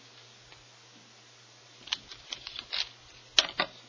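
Irregular light clicks and taps of a plastic Rainbow Loom and its hook being handled as rubber bands are worked onto the pegs. The clicks start about halfway through, with two sharper ones near the end, over a steady low hum.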